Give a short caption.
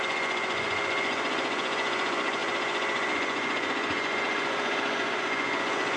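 Vertical milling machine running.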